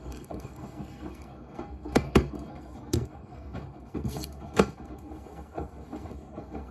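Clear plastic washing-powder box and blue plastic scoop being handled, clattering with several sharp knocks, the loudest near the middle, over a steady low hum.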